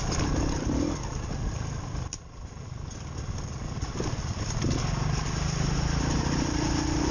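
Long range trials motorcycle engine running at low revs on a trail. The engine note falls away sharply just under two and a half seconds in, then picks up again and runs steadily.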